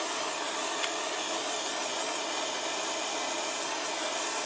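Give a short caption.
Hand-held propane soldering torch burning with a steady hiss, its flame heating the model steam engine's cylinder while the cylinder cap is soldered on.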